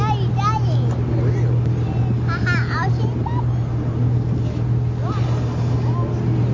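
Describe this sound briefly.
A boat's engine running with a steady low hum, with snatches of people's voices over it several times.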